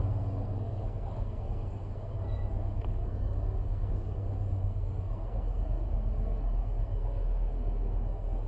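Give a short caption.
Diesel engine of a Colas Rail Class 70 freight locomotive (GE PowerHaul V16) running with a steady low drone as its train of hopper wagons passes.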